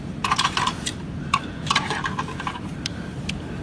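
Hard plastic parts of a Transformers Premier Edition Voyager Optimus Prime figure clicking and clattering as they are moved by hand: a quick cluster of small clicks in the first two seconds, then a few single ticks.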